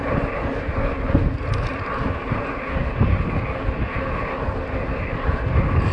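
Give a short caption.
Knobby 29-inch Maxxis mountain-bike tyres rolling over paving at riding speed, giving a steady tread hum, with wind buffeting the action-camera microphone.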